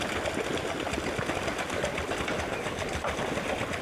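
Pedal-driven bicycle boat on water cans, its drivetrain and paddles clattering in a rapid, steady run of small clicks as it is pedalled.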